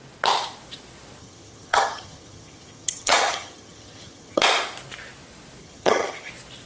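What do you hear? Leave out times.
Silicone push-bubbles of fidget toys, a Simple Dimple and a pop-it, being pressed one at a time.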